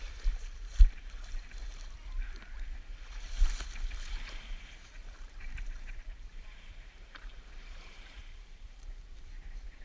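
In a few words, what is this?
water sloshing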